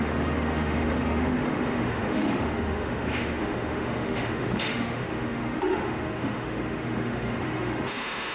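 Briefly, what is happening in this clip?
Pneumatic tyre-changer machine at work: a steady low hum, a few metal knocks and clanks of tools against the wheel and tyre.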